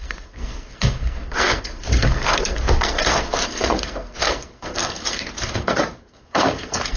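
Cardboard trading-card box being torn open and foil card packs handled: irregular tearing and crinkling, starting about a second in, with a short pause near the end.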